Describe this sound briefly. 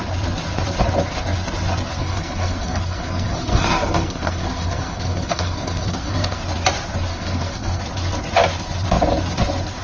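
Creamy mushroom sauce simmering in a frying pan while a metal spoon bastes it over pork patties, with a few light clinks of the spoon against the pan over a steady low hum.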